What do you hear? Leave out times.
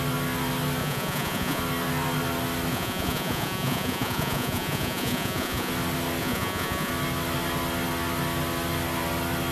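CNC stone work centre milling a solid stone block under water spray: the spindle and cutter run at a steady pitch, with a constant hiss of cutting and coolant water.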